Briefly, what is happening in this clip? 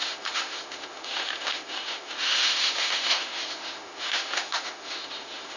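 Sheet of origami paper rustling and crinkling as hands fold and crease it.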